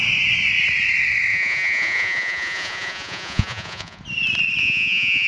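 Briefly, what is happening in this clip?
Fireworks display: scattered sharp bangs of aerial shells bursting.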